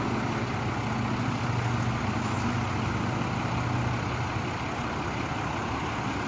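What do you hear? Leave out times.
A 1998 Ford F800's Cummins 5.9 L diesel engine running steadily to power the truck's bucket boom as the boom is raised.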